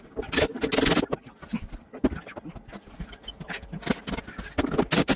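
Hard clacks and knocks of tools being handled and set down on a wooden cabinet, with a short run of dense clatter about half a second in and a louder rapid clatter near the end.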